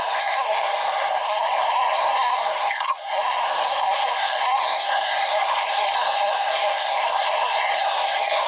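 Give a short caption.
A steady whirring hum of a small motor, holding several steady tones with a hiss above.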